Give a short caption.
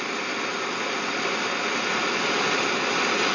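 Hand-held propane torch starting with a sharp pop and burning with a steady hiss that grows gradually louder, as its flame heats an oxygen sensor held in a vise to test the sensor's voltage output.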